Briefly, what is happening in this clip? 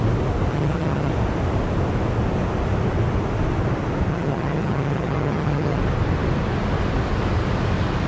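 Rushing water of a rocky mountain stream spilling over small cascades: a steady, unbroken rush.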